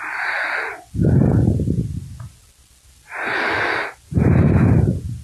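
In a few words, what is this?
breathing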